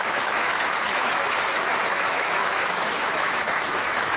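Audience applauding, a dense steady clatter of clapping that slowly eases off.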